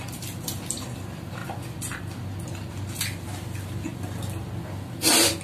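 Mouth sounds of eating drumstick curry by hand: faint wet smacks and sucking clicks while chewing, then one short, loud breathy noise near the end.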